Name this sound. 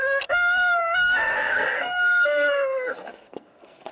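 rooster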